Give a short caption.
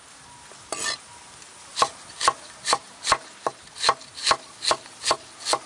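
Cleaver chopping on a wooden cutting board, each stroke a sharp knock of the blade on the board.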